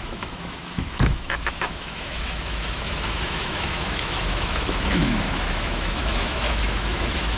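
Steady rain falling, with a cluster of sharp knocks about a second in.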